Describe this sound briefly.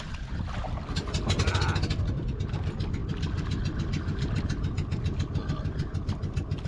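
Small fishing boat's engine running with a rapid, even firing beat.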